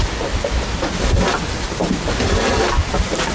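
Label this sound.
chain hoist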